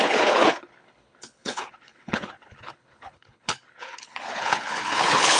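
Dry penne pasta rattling in its cardboard box and pouring into a soup pot: a short rattle just after the start, a few scattered clicks, then a longer pour that builds from about four seconds in.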